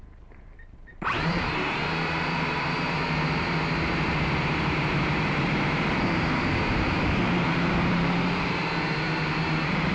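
Syma X5C quadcopter's four small brushed motors and propellers spinning up suddenly about a second in, then running at a steady, loud, buzzing whine with a high tone on top.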